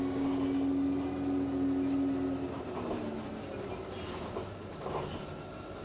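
Orion VII Next Generation hybrid-electric bus heard from inside while riding. A strong steady electric drive whine holds for about three seconds, then slides down in pitch, over the rumble of the ride.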